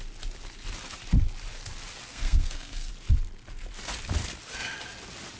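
Bubble wrap crinkling and rustling as it is handled and pulled off a boxed card set, with a few short, dull thumps along the way.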